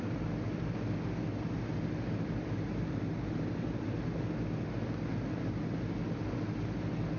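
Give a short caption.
The Rolls-Royce Griffon piston engines of an Avro Shackleton Mk3 running steadily on the ground, driving their contra-rotating propellers, with a deep, even drone.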